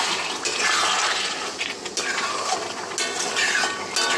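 Flat metal spatula stirring and scraping chicken curry around a metal kadai, with a few sharp clinks of the spatula against the pan over the sizzle of the masala being reduced.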